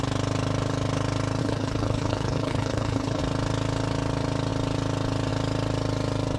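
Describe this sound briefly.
An engine running steadily with an even, rapid beat.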